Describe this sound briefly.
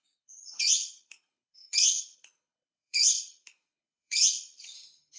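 Fischer's lovebird calling.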